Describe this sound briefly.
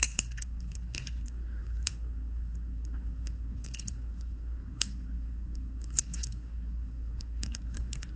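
Fingers prying a small pouch battery out of a plastic Bluetooth headset housing.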